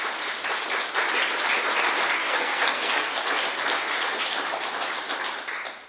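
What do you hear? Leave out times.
Audience applauding.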